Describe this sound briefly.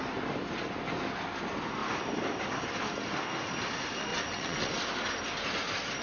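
A freight train's empty open box wagons rolling past, with steady wheel-and-rail running noise.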